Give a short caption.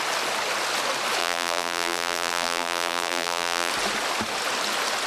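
Shallow current rushing steadily around wading legs and stakes in the water, a continuous, even flow noise.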